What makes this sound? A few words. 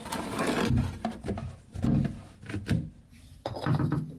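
handling noise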